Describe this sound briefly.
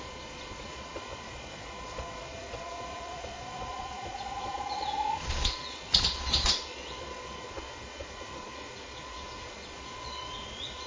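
Male Siberian spruce grouse displaying.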